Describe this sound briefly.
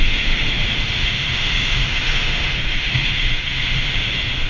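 Skis running fast over hard-packed groomed snow: a steady hiss and scrape from the edges that swells now and then through the turns, with wind buffeting the action camera's microphone.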